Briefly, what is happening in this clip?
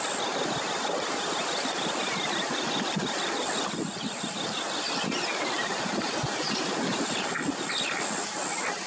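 Steady rushing outdoor noise, like wind.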